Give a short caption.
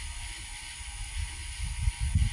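Steady high-pitched hiss of outdoor ambience.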